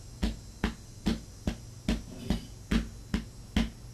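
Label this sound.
hand pats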